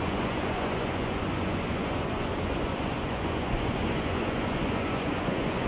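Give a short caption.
Ocean waves breaking on the beach: a steady rush of surf with no distinct individual breakers.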